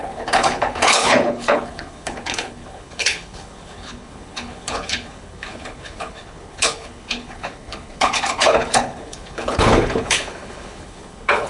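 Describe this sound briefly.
Screwdriver driving the screw that fastens a graphics card's bracket to a PC case: irregular metallic clicks and scrapes as the screw is tightened.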